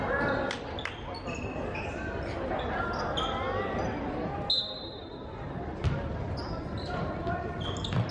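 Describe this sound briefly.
A basketball bouncing repeatedly on a hardwood gym floor during play, among the voices of players and spectators in a large gymnasium.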